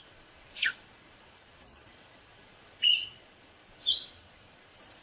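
Scaly thrush singing: short, high whistled phrases, about one a second with short pauses between, some of them sliding down in pitch.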